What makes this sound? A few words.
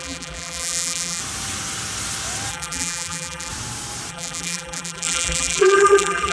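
steam locomotive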